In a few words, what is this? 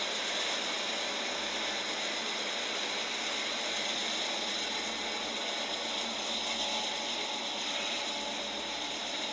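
train horn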